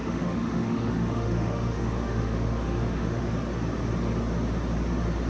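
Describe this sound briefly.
Hankyu Takarazuka Line electric train running: a steady rumble with a low hum.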